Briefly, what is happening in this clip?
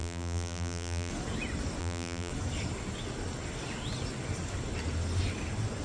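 Steady outdoor hum of insects with a low rumble, and a few short, faint high calls from spotted deer (chital) sounding the alarm.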